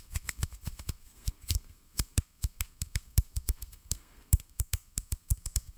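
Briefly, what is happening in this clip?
Close-miked hand sounds: fingertips and hands worked together right at the microphone, giving a fast, irregular run of sharp crackling clicks.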